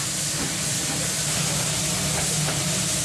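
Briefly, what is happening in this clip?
Spicy red rabokki sauce with rice cakes and fish cakes boiling hard in a frying pan over a gas burner.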